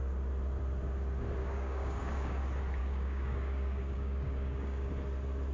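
Auto-rickshaw's small engine running steadily as it drives along, heard from the open passenger seat over a heavy steady rumble of road and wind noise. A rush of hiss swells and fades about one and a half to two and a half seconds in.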